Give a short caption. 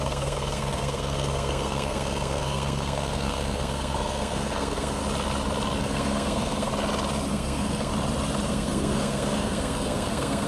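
Light helicopter coming in to land, its rotor beating steadily under the engine.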